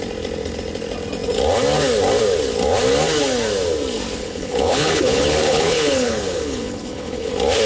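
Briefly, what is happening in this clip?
Two-stroke chainsaw idling steadily.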